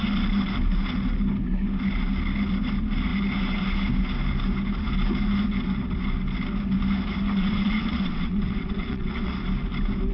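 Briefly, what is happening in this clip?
Steady rush of wind and water around a sailing yacht's hull as it sails heeled through choppy water in a stiff breeze.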